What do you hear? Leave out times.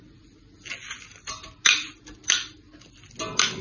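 Kitchen utensil sounds as vegetables go into a stainless steel pot: an orange spatula scraping and tapping against a ceramic bowl and the pot rim, with many sharp clicks.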